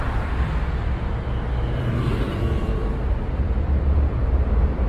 essen, berne street, traffic
Another recording of the traffic at Berbe Street. Here traffic coming out if the tunnel meeting traffic coming from a second lane with interesting texture on the street surface.
Projekt - Klangpromenade Essen - topographic field recordings and social ambiences